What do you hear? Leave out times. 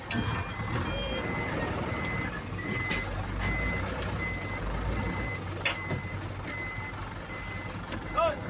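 Low rumble of a heavy truck at idle.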